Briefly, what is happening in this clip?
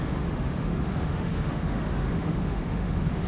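Freight boxcars rolling slowly past in reverse, a steady low rumble of steel wheels on rail, heard from inside a car with rain on its windows.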